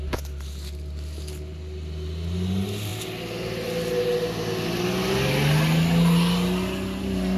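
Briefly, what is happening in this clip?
Nissan Patrol GR 4x4's engine running steady.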